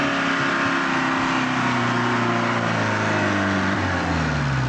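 Modified jeep's engine pulling hard up a steep dirt climb, its note falling steadily as the revs drop under load.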